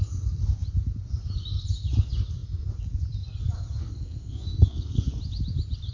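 Footsteps in grass as someone walks slowly, under a steady low wind rumble on the microphone. Short high bird chirps come through, with a quick run of them near the end.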